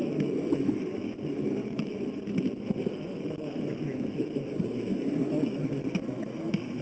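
H0 model train running along the track, heard from a camera riding on it: a steady, rough rumble of motor, gears and wheels on the rails, with a few scattered sharp clicks.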